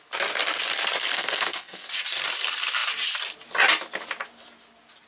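A deck of oracle cards being riffle-shuffled twice, each riffle a dense rapid patter of card edges lasting about a second and a half. A single sharp tap of the cards follows near three and a half seconds in.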